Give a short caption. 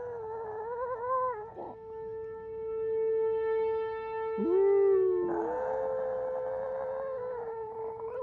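Old Chihuahua howling.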